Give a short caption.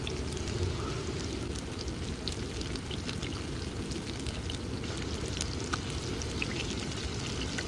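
Flour-dredged crappie fillets frying in hot oil in a cast-iron skillet.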